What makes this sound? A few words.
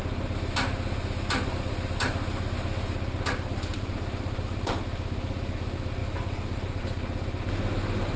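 washing machine dial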